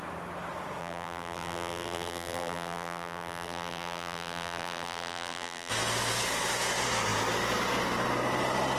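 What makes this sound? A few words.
crossing bell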